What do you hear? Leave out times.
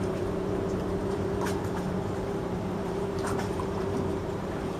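An engine running steadily with a low, even hum, and a few light clicks and knocks over it.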